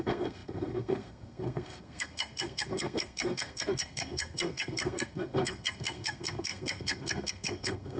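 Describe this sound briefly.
Pen scratching on a paper card as a message is written.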